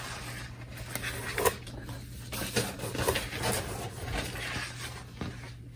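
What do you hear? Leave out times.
Rustling and brushing of a mesh basketball jersey being handled and turned over close to the microphone.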